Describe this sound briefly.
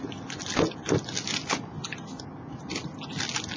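Grapes being eaten from a clear plastic bag: bursts of crackling from the crinkling bag and from chewing.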